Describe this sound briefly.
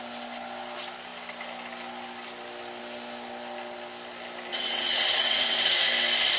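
Craftsman bench grinder running with a steady motor hum and a few light clicks.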